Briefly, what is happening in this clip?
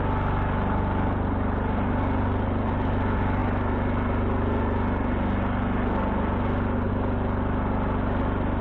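1974 John Deere 140 H3 garden tractor's engine running steadily at an even speed.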